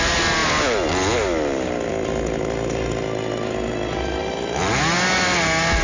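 Two-stroke gasoline chainsaw running at high revs and cutting through a small tree trunk. Its engine pitch dips and recovers about a second in, sits lower through the middle, then climbs again about five seconds in.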